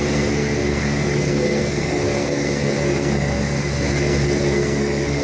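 Machinery of a working sugar mill running: a loud, steady industrial drone with several steady hum tones and a thin high whine over it.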